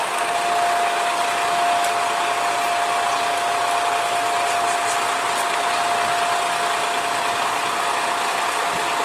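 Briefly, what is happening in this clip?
Diesel railcar idling at the platform, a steady engine hum with a constant high whine over it.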